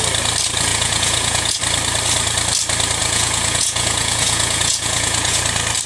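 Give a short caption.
Tractor diesel engine running steadily under load, driving two tubewell pumps through a long belt and shaft, with water rushing from the pump's delivery pipe.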